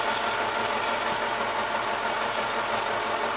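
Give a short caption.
Belt-driven wood lathe and its electric motor running, while a hand-held turning chisel cuts the spinning wooden vase and throws off shavings: a steady, dense scraping noise over the machine's running.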